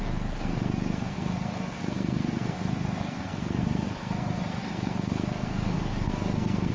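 Black-and-white domestic cat purring softly while being stroked, the purr rising and falling in an even rhythm with its breaths.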